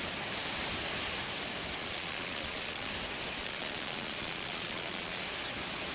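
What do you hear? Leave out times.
A large waterfall rushing over broad rock ledges, heard close up as a loud, steady wash of water noise.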